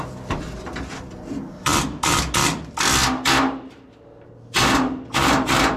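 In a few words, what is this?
air hammer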